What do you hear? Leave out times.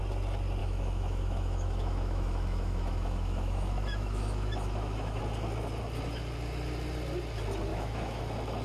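Diesel engine of heavy earthmoving equipment running continuously with a steady low drone.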